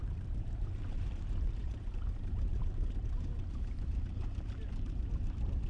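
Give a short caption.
A small outboard motorboat under way on open sea.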